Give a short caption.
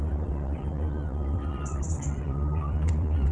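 Birds calling over a steady low rumble.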